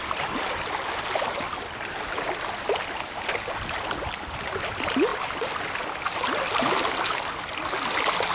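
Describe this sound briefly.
Wind over open lake water with small waves lapping.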